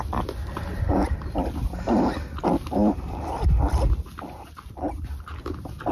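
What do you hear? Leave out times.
A sow and her newborn piglets making a quick string of short grunts and squeaks.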